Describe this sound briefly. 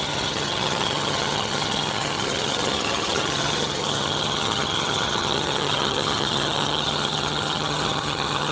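Belarus 510 tractor's diesel engine running steadily under heavy load while pulling a fully loaded sugarcane trolley.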